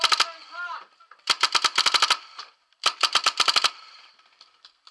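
Paintball marker firing in rapid bursts, about ten shots a second: a short burst right at the start, then two bursts of about a second each.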